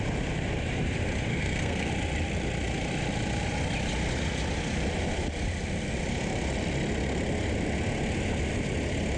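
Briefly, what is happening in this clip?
Racing go-kart engine running hard at racing speed, heard onboard the kart, loud and steady without a break.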